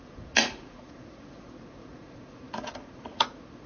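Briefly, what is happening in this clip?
Metal tweezers and a thin metal tool clicking and tapping against a plastic eyeshadow pan and its dish.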